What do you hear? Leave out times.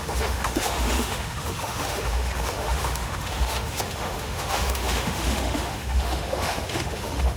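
Small, calm sea waves lapping and trickling along the shoreline, with irregular low rumbles on the microphone.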